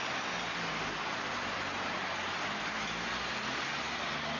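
Road traffic passing close by: a steady rush of tyres and engines, with the low drone of a bus engine growing stronger near the end as it goes past.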